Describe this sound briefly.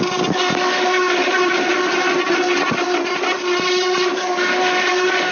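Pressure washer running with a steady pump hum under the hiss of the water jet, rinsing chemical-stripper residue off the bare steel of a 1936 Ford pickup cab.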